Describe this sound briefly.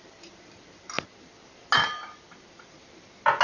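A metal spoon clinking against a stainless steel bowl.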